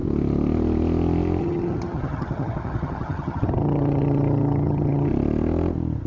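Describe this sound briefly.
Honda Grom's small single-cylinder engine pulling through the gears, its pitch climbing under acceleration and dropping back at each change, over and over.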